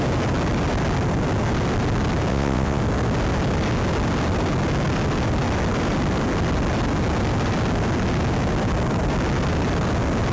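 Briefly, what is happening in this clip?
Loud, steady rush of wind on the microphone and rolling noise from a Greenpower electric race car driving at speed on tarmac.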